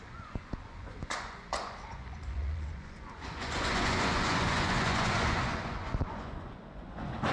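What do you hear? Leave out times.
Scattered knocks and thuds, with a couple of sharp clicks.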